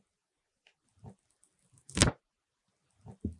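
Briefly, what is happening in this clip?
Handling noise as the thin plastic protective film is peeled off an iPhone 4's screen and the phone is moved in its cardboard box: scattered soft crinkles and ticks.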